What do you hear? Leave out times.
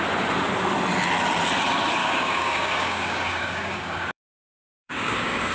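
Buses and a truck passing on a highway.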